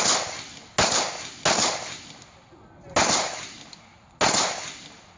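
Pistol fired five times at an uneven pace: three shots in quick succession, then two more over the next few seconds. Each sharp crack is followed by a short echoing tail.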